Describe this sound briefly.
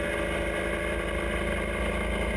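Motorcycle engine of a sidecar outfit running steadily at road speed, its pitch drifting slowly up and down, with a constant low wind rumble on the microphone.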